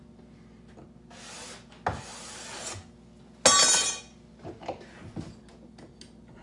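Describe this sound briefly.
Hand tool rasping along a wooden bow stave in long, even strokes as the limbs are shaped down. After a cut come shorter filing strokes at the bench, with two louder scrapes later on.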